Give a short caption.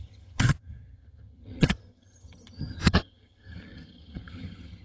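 A climber's gear and breathing on the rock.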